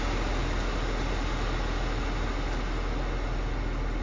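Climate-control blower of a Maserati Quattroporte running high, a steady rush of air from the dash vents heard inside the cabin, over a low hum.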